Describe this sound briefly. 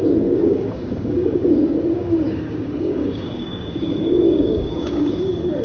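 Many pigeons cooing at once, a dense low murmur of overlapping coos.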